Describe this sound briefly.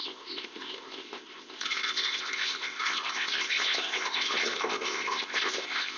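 Water poured from a steel jug into a metal kettle.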